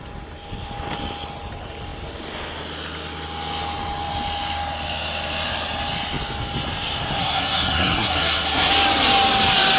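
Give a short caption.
Propeller aircraft flying over low.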